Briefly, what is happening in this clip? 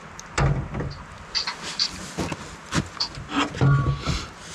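Scattered knocks and clunks of a metal kettle and camp stove being handled as the kettle is set on the burner.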